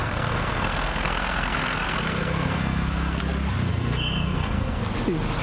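A motor vehicle engine idling with a steady low hum, over a background of street traffic noise.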